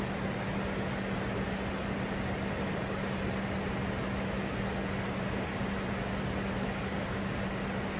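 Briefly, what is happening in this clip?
A steady, even rushing noise with a constant low hum underneath, unchanging throughout.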